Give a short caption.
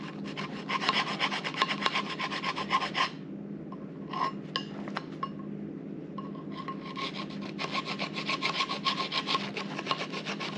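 Small hand file rasping back and forth on a metal shaft, filing out a keyway. The quick strokes come in several runs broken by short pauses.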